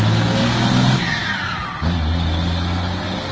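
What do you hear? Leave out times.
Hino J08C inline-six turbo-diesel of a flatbed truck pulling away hard.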